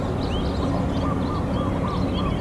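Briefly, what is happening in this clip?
Many small birds chirping.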